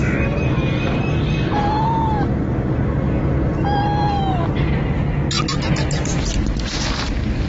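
A young kitten meowing twice, two short high calls each dipping in pitch at the end. From about two-thirds of the way in, a run of clicks and rustles follows.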